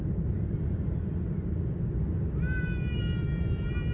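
Steady jet airliner cabin noise heard through the window seat beside the engine during descent: a loud, even low rumble. About two and a half seconds in, a high whining tone with overtones joins, dipping slightly in pitch at first, and runs on to the end.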